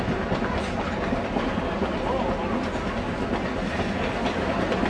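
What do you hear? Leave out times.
Steady running noise of the Durango and Silverton's narrow-gauge passenger cars heard from on board: wheels clattering over the rail joints and the cars rattling as the train rolls along.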